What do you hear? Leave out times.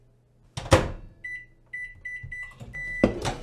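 Microwave oven in use.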